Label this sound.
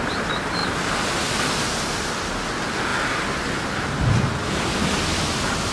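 noise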